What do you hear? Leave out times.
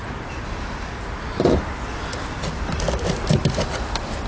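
Scattered clicks and knocks of hand tools and plastic parts as an automatic satellite dish's motor housing is taken apart.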